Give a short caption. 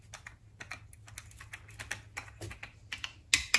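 Small clicks and taps of a hand screwdriver and bolts against the metal of a Hi-Blow air pump as a new diaphragm is bolted onto the motor block.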